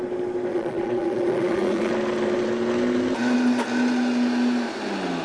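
Vitamix blender motor running at speed, blending a thick avocado and cocoa pudding mixture. About three and a half seconds in its pitch shifts, and near the end it winds down with a falling whine as it is switched off.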